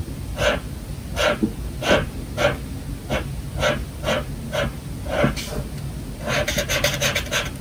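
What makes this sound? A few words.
marker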